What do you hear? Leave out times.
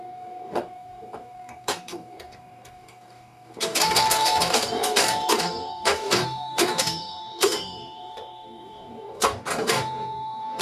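1972 Bally Little Joe electromechanical pinball machine in play: fast, dense clicking and clacking of its relays and scoring units.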